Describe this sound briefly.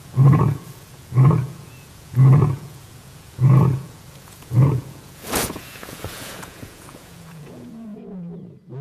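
Male lion roaring.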